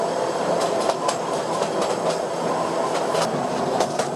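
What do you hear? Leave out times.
VerticAlp Emosson narrow-gauge train running along its track, heard from an open-sided passenger car: a steady rumble of wheels on rail with scattered clicks and clacks.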